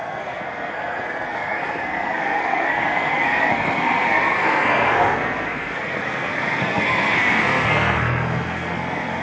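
Cars passing on the road across the bridge: tyre and engine noise swells to a peak about four and a half seconds in, dips, then a second vehicle passes with a low engine hum about seven and a half to eight and a half seconds in.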